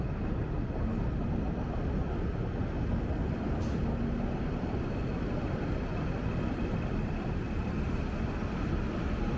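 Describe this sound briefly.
Steady, loud low rumble of downtown city noise from passing vehicles, holding even throughout, with a couple of faint brief clicks.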